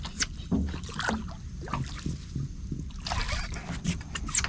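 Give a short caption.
Scattered knocks and clicks of gear being handled in a small fishing boat, over a steady low rumble.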